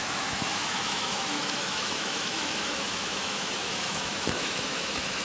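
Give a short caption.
Heavy rain falling steadily: a dense, even hiss of downpour.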